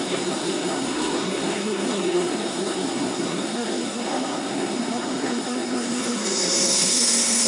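Bench grinder motor running with a steady hum. About six seconds in, a machete blade is pressed to the wheel and a loud, hissing grind starts.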